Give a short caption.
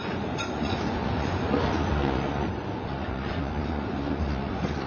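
Tram running along street rails, with a few sharp knocks from the wheels on the track.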